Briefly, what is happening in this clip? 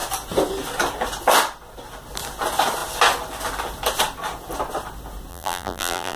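Stiff clear plastic blister and cardboard card of a toy car's retail package being handled and pried open, with irregular crackling and crunching.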